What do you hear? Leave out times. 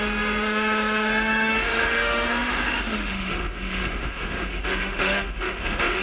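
GM Quad 4 inline-four engine of a circle-track race car at racing speed, heard from inside the cockpit, raspy.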